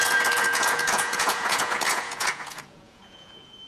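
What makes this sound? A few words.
bell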